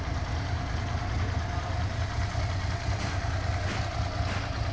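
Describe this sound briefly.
2003 Suzuki SV650S's 645 cc V-twin engine idling steadily.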